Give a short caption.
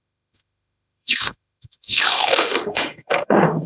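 Masking tape pulled off the roll and torn.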